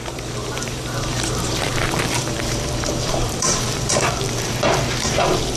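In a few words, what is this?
frying food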